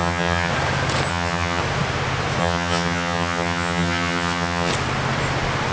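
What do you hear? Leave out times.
A steady low motor-like hum with a hiss over it, unchanging throughout, with a few faint ticks.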